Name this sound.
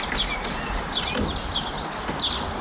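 drill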